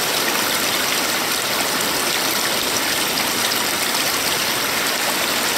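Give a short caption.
Steady rush of running water, like a small stream, unchanging throughout.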